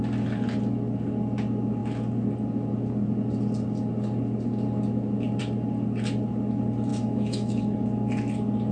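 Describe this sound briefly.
Hard-boiled eggshell cracking and being peeled by hand.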